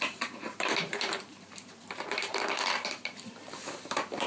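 Dog nosing and mouthing a plastic Nina Ottosson Dog Casino puzzle: irregular plastic clicks and clatter as she works the bone-shaped pieces loose and pulls one out, with a busier run of knocking about halfway through.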